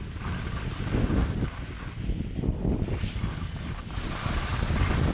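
Wind buffeting the camera microphone while skiing downhill, with the skis hissing and scraping over wind-packed snow.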